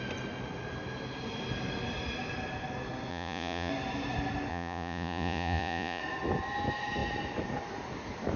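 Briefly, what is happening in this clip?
Southeastern Class 395 'Javelin' electric train pulling out and picking up speed. Its traction motors give a whine of several tones that rises in pitch.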